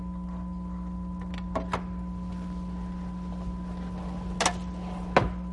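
A few short sharp clicks and knocks of tuna cans being handled as their water is drained off: two about one and a half seconds in and two more near the end, over a steady electrical hum.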